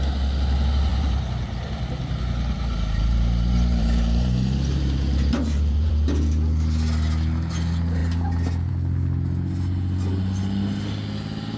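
Heavy-duty dually pickup truck's engine pulling a trailer loaded with a 5-ton military 6x6 truck past on gravel: a steady engine drone that steps in pitch a few times, with tyre noise on the gravel. A sharp knock sounds about five and a half seconds in.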